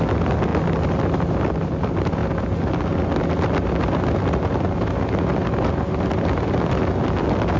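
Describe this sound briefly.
Tiller-steered outboard motor on an aluminium tinny running flat out, its pitch climbing slowly as the boat accelerates to top speed, with heavy wind noise on the microphone. The motor is raised 20 mm on the jack plate and turns an 18-pitch propeller for an engine-height test.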